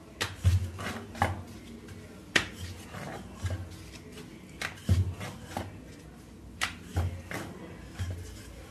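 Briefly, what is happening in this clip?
Wooden rolling pin rolling out momo dough on a wooden board.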